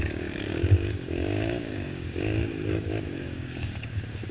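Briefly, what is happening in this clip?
Youth racing quad's (ATV's) engine revving up and down without pause as it is ridden hard over a rough trail, with sharp knocks and clatter from the machine hitting bumps.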